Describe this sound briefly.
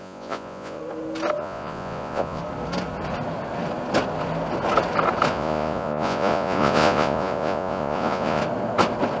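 Iveco Urbanway city bus pulling away from a stop.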